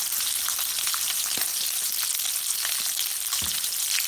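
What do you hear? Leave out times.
Pieces of chicken skin frying in their own rendered fat in a nonstick frying pan: a steady, dense sizzle with many small spitting pops.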